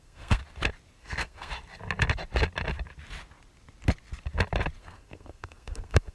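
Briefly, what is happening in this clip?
Handling noise from an African elephant mouthing and handling a GoPro camera: irregular knocks and scraping as its skin rubs and bumps against the camera housing.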